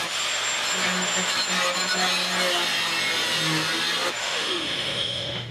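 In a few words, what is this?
angle grinder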